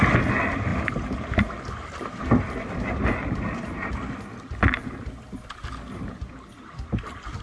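Canoe being paddled: water sloshing and splashing around the paddle and hull, with a few sharp knocks.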